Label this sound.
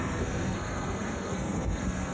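jet aircraft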